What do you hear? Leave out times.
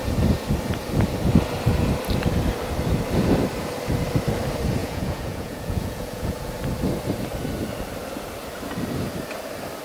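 Suzuki V-Strom 650's V-twin engine running at low speed on a dirt trail, a steady hum under uneven low rumble and wind buffeting on the bike-mounted microphone.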